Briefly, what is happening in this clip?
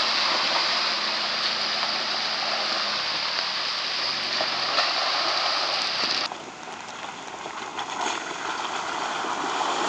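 Ford Bronco Everglades off-roaders driving through muddy water, with the engine running under steady splashing and water noise from the tyres.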